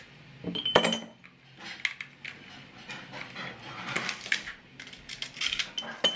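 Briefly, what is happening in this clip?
Ice cubes dropped by hand into glass mason jars, a series of irregular clinks and knocks, some with a brief glassy ring.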